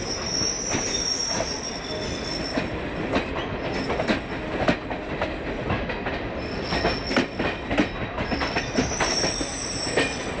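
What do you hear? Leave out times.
Passenger trains rolling side by side at low speed: a steady rumble of wheels on rail, with frequent sharp clicks over rail joints and high wheel squeals that come and go.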